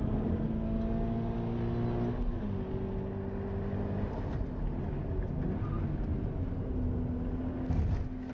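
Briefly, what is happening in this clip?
Stock Toyota GT86's 2.0-litre FA20 flat-four engine heard from inside the cabin under hard track driving, rising in pitch through the revs and stepping down at each gear change.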